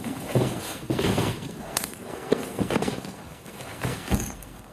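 Bagi Easyfold 3 stroller being unfolded: a run of clicks, clacks and rattles from the folding chassis and seat unit as the frame opens out, with a firmer knock near the end.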